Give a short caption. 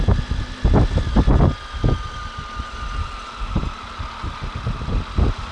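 Triumph Tiger 800XC's three-cylinder engine at low speed, its pitch rising and falling as it is throttled on and off through slow traffic. Wind buffets the microphone with low rumbling gusts, and nearby trucks and cars can be heard.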